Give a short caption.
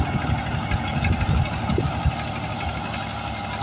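Farm tractor engine running steadily, with a few knocks.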